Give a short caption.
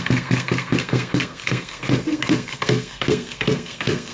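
Little Live Pets robot puppy toy walking on a wooden tabletop.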